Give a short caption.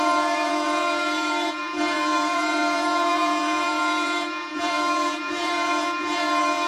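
Ottawa Senators' goal horn: one long, steady air-horn blast on a single chord, wavering briefly a few times.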